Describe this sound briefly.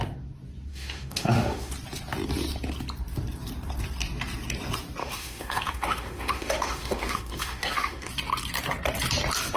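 A dog's wet mouth sounds.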